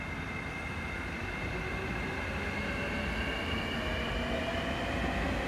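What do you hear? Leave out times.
JR East E653 series electric train pulling away and accelerating past.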